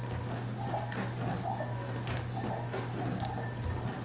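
Computer clicks: a few sharp single clicks about a second apart, each placing a healing-brush spot while retouching a photo, over a steady low hum.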